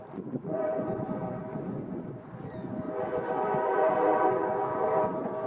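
Diesel locomotive air horn sounding two chord blasts, the second longer and louder, over low wind rumble on the microphone.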